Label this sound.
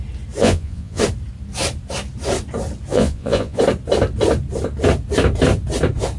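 brush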